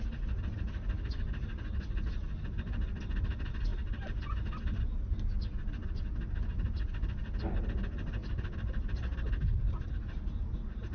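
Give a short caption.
Mother dog panting steadily with her tongue out.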